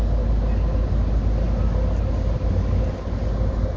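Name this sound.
vehicle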